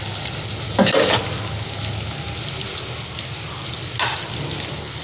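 Cooked stir-fry being served from the pan onto a plate: a short utensil scrape about a second in and a sharp clink a little after four seconds, over a faint steady hiss.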